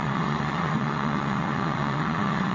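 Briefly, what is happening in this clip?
Krone BigX 770 self-propelled forage harvester running steadily under load as it chops maize and blows it into a trailer, with a tractor engine running alongside.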